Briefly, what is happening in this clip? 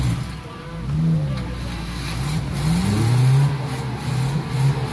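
Suzuki Jimny engine revving up and down repeatedly as the 4x4 crawls through a shallow muddy river, its pitch rising and falling several times.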